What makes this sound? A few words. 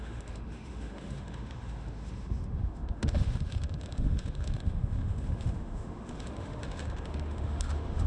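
fishing reel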